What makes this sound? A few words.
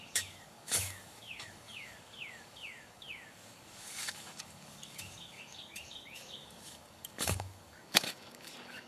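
shovel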